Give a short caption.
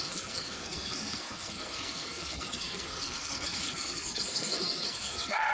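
Roe deer buck barking.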